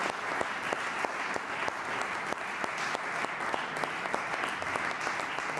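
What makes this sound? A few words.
applause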